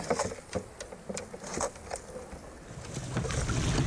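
Scattered knocks and clicks on a fishing kayak, then a louder low rumble of wind on the microphone from about three seconds in.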